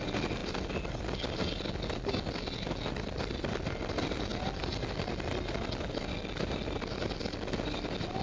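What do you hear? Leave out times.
Harley-Davidson Ultra Classic's Twin Cam 96 V-twin engine running steadily at road speed, heard from on the moving motorcycle.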